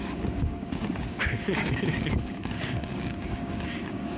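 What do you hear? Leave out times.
A motor running steadily throughout.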